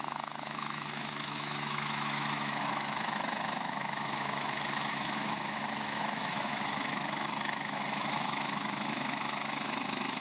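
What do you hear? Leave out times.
BK117 twin-turbine helicopter's turbines and rotors running steadily and loudly as it settles onto the ground and keeps turning on the ground.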